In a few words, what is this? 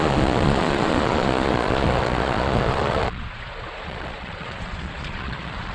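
river water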